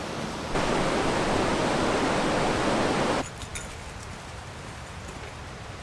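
Rushing water, the steady hiss of rapids or a fall, loud for about two and a half seconds and then cutting off sharply to a fainter, even hiss.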